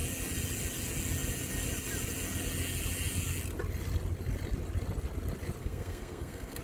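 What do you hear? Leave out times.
A bicycle being ridden on a paved path: a steady rattle and rumble from the bike and its tyres, full of small clicks.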